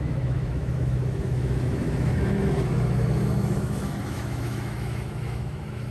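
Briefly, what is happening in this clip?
Metra bilevel push-pull commuter train passing close, steel wheels rolling on rail.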